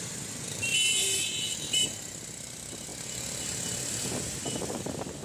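Street traffic: a steady engine and road rumble, with a vehicle horn sounding for about half a second a little over half a second in and once more briefly just after.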